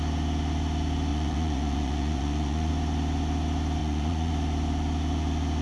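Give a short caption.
Single-engine light aircraft's piston engine and propeller droning steadily in flight, heard from inside the cockpit, with a strong deep hum.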